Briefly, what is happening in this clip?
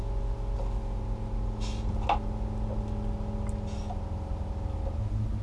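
Boat's electric freshwater pressure pump running steadily with a hum as it builds pressure in the water lines.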